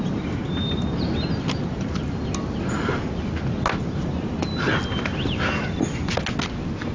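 Forest ambience with a steady low background hiss and scattered short bird chirps. There is one sharp knock about three and a half seconds in and a quick cluster of clicks and scuffs around six seconds, as two men grapple.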